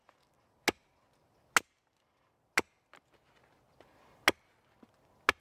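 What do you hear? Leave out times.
Hatchet chopping a point onto a wooden stake held upright on a chopping stump.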